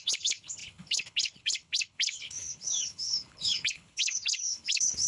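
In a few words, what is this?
prinia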